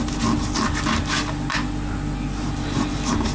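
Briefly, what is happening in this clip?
Kitchen knife sawing through smoked pork loin on a plastic cutting board: faint slicing strokes.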